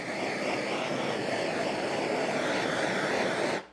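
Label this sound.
gas torch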